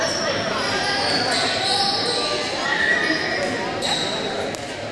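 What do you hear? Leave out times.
Busy gym din: several players' voices calling and shouting over one another, with balls thudding on the hardwood floor, all echoing in a large hall.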